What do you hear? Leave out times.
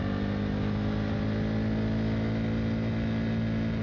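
KTM Duke 390 single-cylinder engine running through an Akrapovic Racing Line exhaust while cruising. Its pitch gently sags and swells several times as the throttle is eased and opened again.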